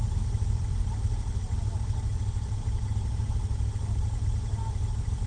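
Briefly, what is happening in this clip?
Motorcycle engine idling steadily with a constant low rumble.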